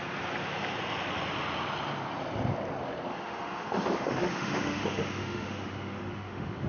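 Freight train of boxcars rolling along the track with a steady low drone, and a few gusts of wind thumping on the camcorder microphone.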